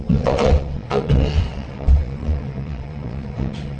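A few short knocks and thumps in the first couple of seconds, then quiet room tone.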